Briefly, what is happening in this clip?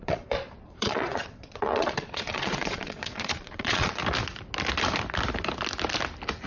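Plastic food packaging crinkling and rustling, with hard plastic containers clicking and knocking as they are set down.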